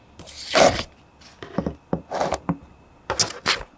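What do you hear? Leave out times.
Paper packaging handled close to the microphone: crisp rustles, crinkles and short tearing sounds as the paper wrap is worked off a coiled USB-C charging cable.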